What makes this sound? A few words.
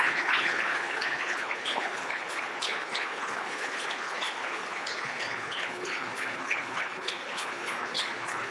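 applause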